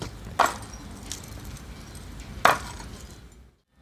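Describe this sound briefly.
Raw jackfruit being chopped with a large knife on a wooden board.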